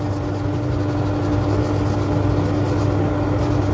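Wood lathe running steadily with a constant hum while 120-grit sandpaper rubs against the spinning oak handle, sanding out a tool-mark ring.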